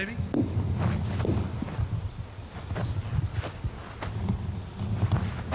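A single sharp click of a golf club striking the ball, under half a second in, followed by faint scattered footsteps on grass over a low steady rumble.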